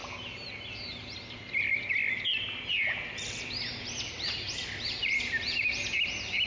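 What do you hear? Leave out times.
Small birds chirping and twittering in quick trills, in several louder bouts, over a faint steady hum.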